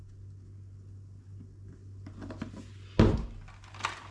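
A heavy thud of something set down on the kitchen worktop about three seconds in, followed by two lighter clicks as things are handled. A steady low hum runs underneath.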